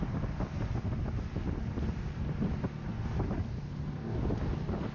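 Small fishing boat running fast through choppy harbour water: heavy wind buffeting on the microphone over the boat's motor, with the hull slapping the chop and spray hitting at irregular moments.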